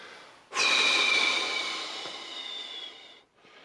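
A person's long, breathy exhale blown out through the mouth: it starts suddenly about a second in and fades away over about three seconds.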